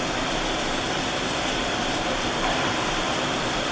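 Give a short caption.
Steady din of an indoor ice rink.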